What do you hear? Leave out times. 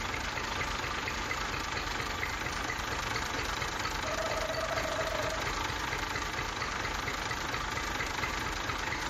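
Small battery-powered toy tractor motor and gearing running, a steady buzz.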